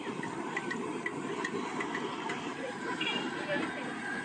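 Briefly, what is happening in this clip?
Eggs deep-frying in a wok of hot oil, a dense steady crackle.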